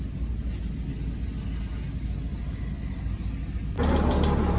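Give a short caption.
Steady low rumble of a motor vehicle heard from inside it while stopped.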